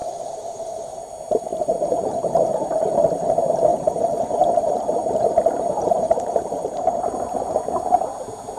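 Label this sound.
scuba bubbles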